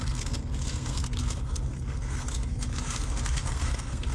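Steady low rumble inside a pickup truck's cab with the engine idling, with faint crinkling of a paper food wrapper and chewing over it.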